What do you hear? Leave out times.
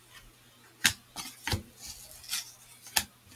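Cardboard baseball cards being flipped through by hand.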